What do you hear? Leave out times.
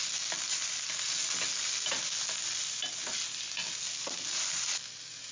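Sliced onion and garlic sizzling in hot oil in a stainless steel pan. A wooden spatula stirs them, knocking and scraping against the pan now and then.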